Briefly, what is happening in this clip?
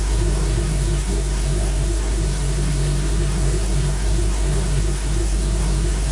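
Steady electrical mains hum in the nest-camera audio.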